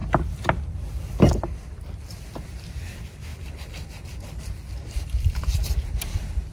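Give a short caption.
Several sharp knocks and clicks.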